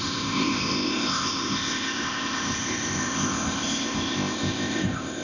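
Radio-controlled model helicopter lifting off and climbing, its rotor blades chopping over a steady high whine that shifts in pitch.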